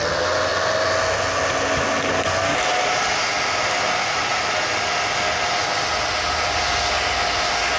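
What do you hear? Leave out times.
Scattered button clicks and handling knocks on a handheld mini fan.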